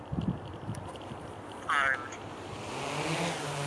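Yuneec H520 hexacopter's six electric motors and propellers spinning up for take-off: a short high chirp about halfway through, then a whirring hiss that builds steadily as it lifts off the pad.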